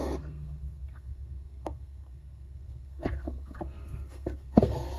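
Embroidery needle and floss drawn through the cap's fabric in a wooden hoop: faint rustling as the thread is pulled through, at the start and again near the end, with a few small ticks of the needle and hoop in between.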